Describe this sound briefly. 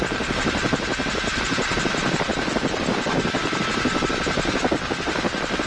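Inside the cabin of a 1952 Bell 47G (H-13 Sioux) helicopter in flight: the piston engine runs steadily under the rapid, even beat of the two-blade main rotor, during a banking descent onto the approach.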